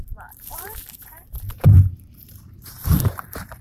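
Handling noise from a phone camera being picked up and moved: rustling and light bumps, one low bump about two seconds in, with a faint voice in the background early on.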